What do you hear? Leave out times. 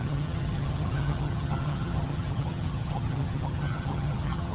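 A few faint calls from waterfowl.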